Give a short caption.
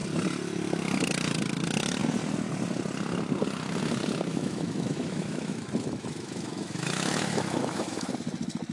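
Three-wheeler ATV engine revving hard and easing off again and again as it spins doughnuts on wet, slippery ground.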